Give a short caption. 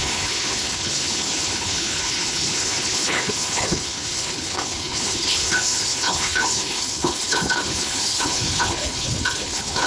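Mutton frying in masala in an aluminium pot. A steady sizzle starts up as the meat goes into the hot pot, and a perforated metal ladle stirring it scrapes and clicks against the pot at irregular moments.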